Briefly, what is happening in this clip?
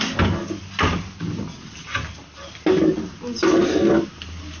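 Indistinct children's voices in a small room, with a few short knocks and thumps in between.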